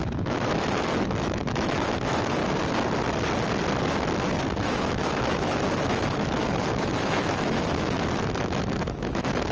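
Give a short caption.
Loud wind buffeting the microphone of a camera moving fast along a road, with road and vehicle noise underneath.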